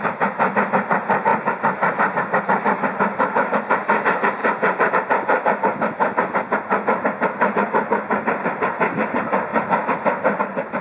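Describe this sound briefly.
Steam locomotive working hard with a rapid, steady beat from its chimney exhaust, over the rumble of its train of coaches.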